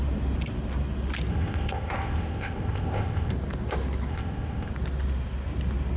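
Sharp plastic clicks and knocks as a Bluetooth FM transmitter car charger is handled and pushed into a cigarette-lighter socket, about eight clicks in the first half, over a steady low hum.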